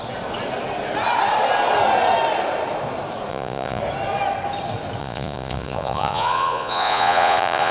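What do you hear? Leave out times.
Live basketball game sound on a hardwood court: a ball being dribbled and bouncing, with players and spectators shouting and calling out. Short squeaking glides, typical of sneakers on the floor, come through at times.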